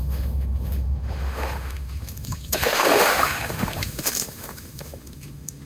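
Footsteps on a dry, leafy dirt trail over a steady low rumble, then about halfway through a loud splash and slosh as a collapsible CNOC water bag is plunged into a pond and scooped full.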